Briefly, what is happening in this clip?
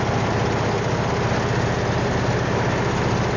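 A truck's engine running steadily as the truck drives along, heard from the cab's open window with road noise over a constant low hum.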